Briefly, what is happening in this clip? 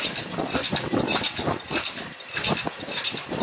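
High-speed paper cup forming machine running, its rotary turret and forming stations making a loud, continuous clatter of rapid clicks and knocks.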